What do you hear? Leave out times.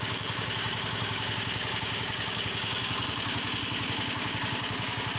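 Single-cylinder horizontal diesel engine running steadily with an even, rapid beat. It drives a winch through a belt, a worm-gear reducer and a chain while the drum winds in the steel wire rope.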